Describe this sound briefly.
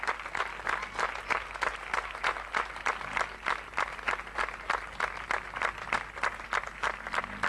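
A crowd of spectators applauding steadily.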